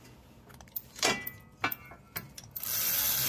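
Right-angle power tool with a socket tightening the nuts on a riding mower's friction-disk hub: several sharp metallic clicks and knocks as the socket is fitted, then the tool runs steadily for about a second near the end.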